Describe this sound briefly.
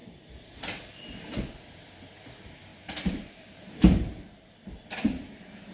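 The metal pull-out bed mechanism of a sofa cum bed sliding shut with a short rumble.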